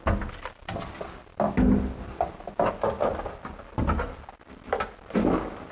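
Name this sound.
impact driver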